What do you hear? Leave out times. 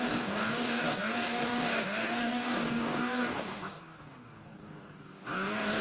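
Gas string trimmer engine at high revs cutting grass.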